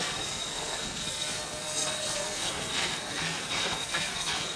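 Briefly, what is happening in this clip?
Narrow-gauge steam train rolling past on a curve.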